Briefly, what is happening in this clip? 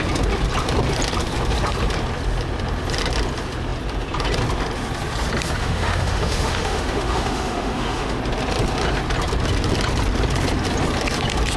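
Storm surf breaking on a rocky breakwater, with strong wind buffeting the microphone in a continuous low rumble; the noise swells now and then as bigger waves break.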